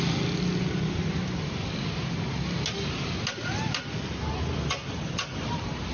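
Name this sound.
serving spoon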